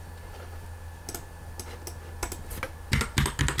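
Computer keyboard typing: a few separate clicks, then a quick run of keystrokes in the last second as the ping command is typed.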